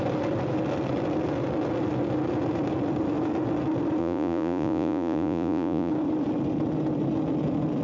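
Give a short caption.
Atlas V rocket's RD-180 first-stage engine firing at full thrust through liftoff and ascent.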